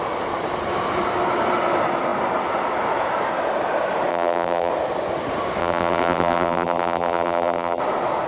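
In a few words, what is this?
freight train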